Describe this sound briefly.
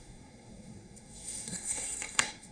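Mostly near silence, with a few faint clicks and taps of wooden jigsaw puzzle pieces being handled and fitted together on a wooden table.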